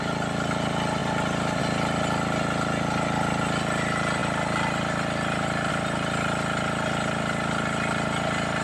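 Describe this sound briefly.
Small diesel engine of a new water pump running steadily.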